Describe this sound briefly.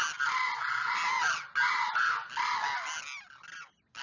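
Demoiselle cranes calling, a male calling to a female, in rapid strings of short, harsh notes that overlap.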